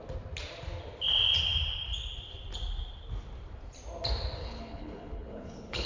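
A referee's whistle blown once, a loud shrill steady tone that echoes round a sports hall and fades over a couple of seconds. Voices and short knocks of a volleyball bouncing on the wooden floor go on around it.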